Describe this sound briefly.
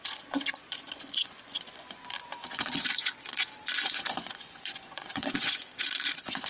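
Quick, irregular clicks, clinks and taps of ceramic subway tiles and plastic tile spacers being set on the shower wall.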